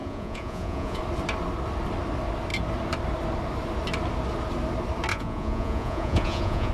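Metal ladles clinking and scraping against a large wok as fish balls in chili paste are stir-fried, with sharp clinks coming irregularly about once a second over a steady background noise.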